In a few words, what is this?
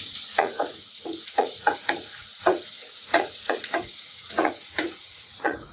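frying pan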